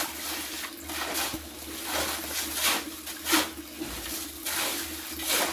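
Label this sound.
shovel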